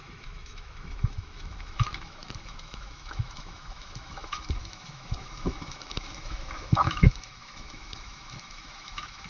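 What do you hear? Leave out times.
Water sloshing and gurgling around the microphone, with scattered sharp knocks and clicks.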